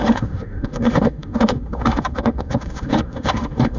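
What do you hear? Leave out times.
Utility knife blade cutting a small circle out of corrugated cardboard.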